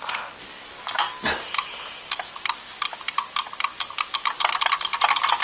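Lift call push button being pressed over and over: a run of sharp plastic clicks, sparse at first and quickening to several a second toward the end, with a faint steady tone underneath the later clicks.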